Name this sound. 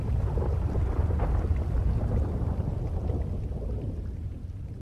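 thunder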